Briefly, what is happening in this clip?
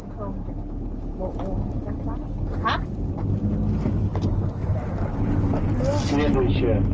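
City bus engine heard from inside the passenger cabin.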